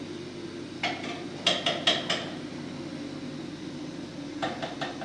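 Kitchenware being handled: a knock about a second in, a quick run of four clinks near two seconds, and a few more clinks near the end, over a steady low hum.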